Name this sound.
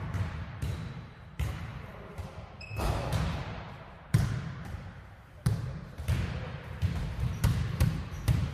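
basketball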